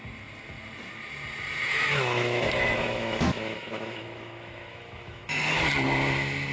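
Two rally cars pass at speed, one about one and a half seconds in and one near the end. Each engine note rises as the car closes in and drops in pitch as it goes by; the second is a Mitsubishi Lancer Evolution's turbocharged four-cylinder. Between the passes comes a single sharp bang.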